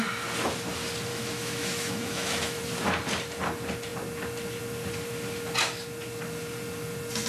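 Bedclothes rustling and a few soft knocks as a person gets out of bed, over a steady hum and hiss.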